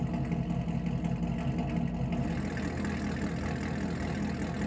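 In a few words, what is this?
car engine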